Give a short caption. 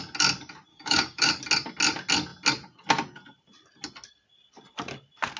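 Screwdriver work on a metal inverter case: screws being turned and tools knocking. There are scattered knocks.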